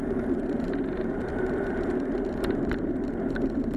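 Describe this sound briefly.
Bicycle riding along a tarmac path: a steady rumble of tyres and wind.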